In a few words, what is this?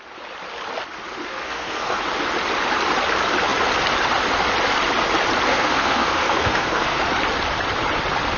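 fountain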